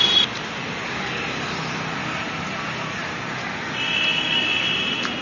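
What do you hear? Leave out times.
Steady road traffic noise on a busy city street.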